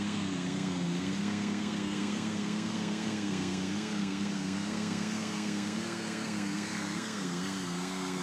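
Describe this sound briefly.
Turbocharged diesel engine of a super stock pulling tractor running flat out under full load.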